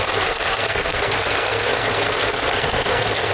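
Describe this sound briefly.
Prilled lime pellets pouring from a bulk bag into the plastic hopper of a fertilizer spreader.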